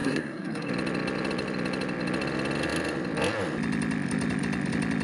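30cc two-stroke gasoline engine of a large RC boat running with the hatch open: a rev falls away at the start, there is one short throttle blip a little past the middle, then it settles to a steady idle.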